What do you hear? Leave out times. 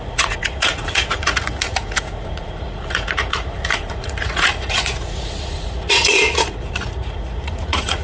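Metal snips and hand tools working on a steel fluorescent light fixture: a string of irregular sharp clicks, snips and metallic taps as wires and boards are cut and pried loose.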